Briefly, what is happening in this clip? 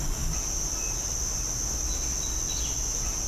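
A steady, high-pitched chorus of insects in summer, with a low rumble underneath.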